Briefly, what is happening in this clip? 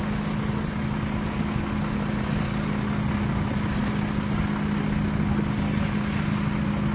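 An engine running steadily with an even hum.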